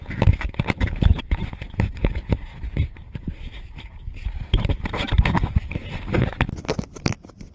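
Handling noise from a handheld camera being passed between hands: irregular knocks and rubbing of fingers against the housing and microphone, mixed with footsteps crunching on loose gravel and dry grass.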